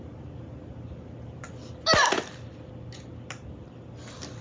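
Garden hose with a metal coupling striking a laptop's shattered screen: one sharp, loud smack about two seconds in, with a few faint taps before and after it.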